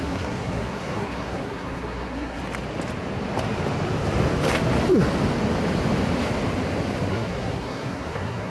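Sea surf breaking and washing over the rocks of a rocky shore, a steady rush that swells a little around the middle. Just past halfway there is a brief sound falling in pitch.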